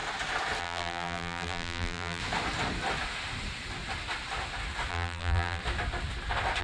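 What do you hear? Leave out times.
Thunderstorm downpour and wind.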